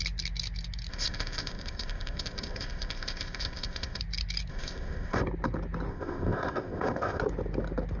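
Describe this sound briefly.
Handling of a small diecast Tomica toy car: scattered light clicks.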